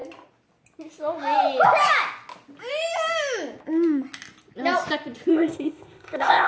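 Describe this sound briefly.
Children's voices: wordless exclamations, babble and giggles.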